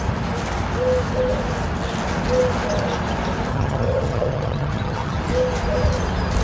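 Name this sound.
bird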